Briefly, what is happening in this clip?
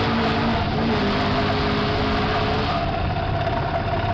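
Car engine running hard during a burnout with the rear tyres spinning, loud, with a dense hiss over a steady engine note.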